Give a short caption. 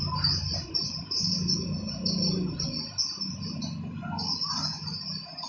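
Insects chirping in long, rapidly pulsed high trills, repeated over and over with short gaps between them.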